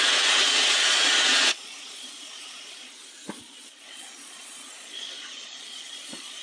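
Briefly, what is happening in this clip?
Hot air rework station blowing on a memory chip to melt its solder for removal from a PS4 mainboard.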